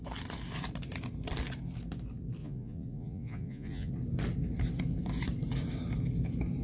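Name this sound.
foil wrapper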